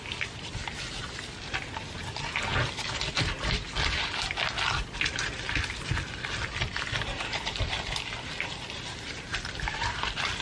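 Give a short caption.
Wet squelching and crinkling of a plastic-gloved hand rubbing dry seasoning inside the cavity of a raw whole chicken, in irregular quick squishes and crackles.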